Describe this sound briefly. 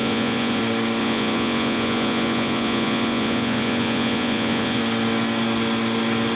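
Challenger II light-sport aircraft's engine and propeller running steadily at an unchanging pitch in cruise flight.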